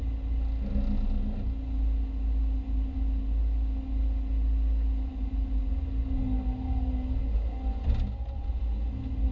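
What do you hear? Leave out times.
Hyundai Robex 220-9A LC excavator's diesel engine running steadily under hydraulic load, heard from inside the cab, with a whining tone that comes and goes as it works.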